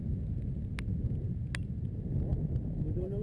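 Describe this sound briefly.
Steady low rumble of wind buffeting the camera's microphone while cycling along at speed, with a few faint ticks from the bike.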